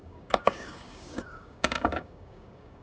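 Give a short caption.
Handling and cutting an eggplant on a wooden chopping board.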